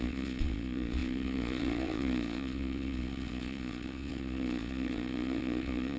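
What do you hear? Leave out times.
KTM 990 Adventure's V-twin engine running at low speed, the throttle opening and closing as the bike climbs a loose rocky trail.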